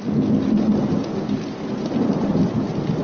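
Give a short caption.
Thunder rumbling in an electrical storm.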